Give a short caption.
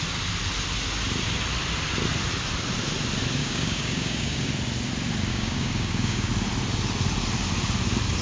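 Traffic on a flooded street: car and motorcycle engines and tyres running through standing water, a steady wash of noise with a low rumble underneath.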